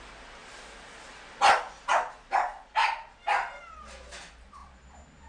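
A dog barking five times in quick succession, about half a second apart, the first bark the loudest.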